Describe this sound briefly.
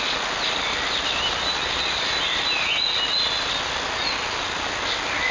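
Woodland birds singing, many short overlapping chirps and trills, picked up by a trail camera's built-in microphone over its steady hiss.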